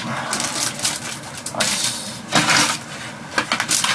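Crumpled packing paper rustling and crinkling as it is pulled out of a cardboard box and a wrapped book is lifted out, with a few short louder crinkles in the second half.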